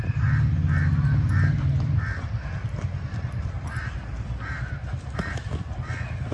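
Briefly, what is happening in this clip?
A horse prancing.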